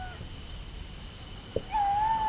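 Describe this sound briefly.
Jackal howling: long, drawn-out wailing calls that hold their pitch and sag slowly downward, with quick wavering yelps in between. Three wails are heard.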